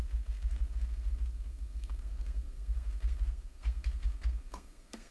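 Computer keyboard keys tapped rapidly, about six presses a second: Ctrl+Z struck over and over to undo step after step. A low rumble runs beneath the clicks and stops near the end.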